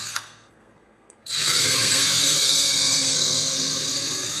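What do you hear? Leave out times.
Electric drill with a twist bit boring into a wooden block. It runs in three spells.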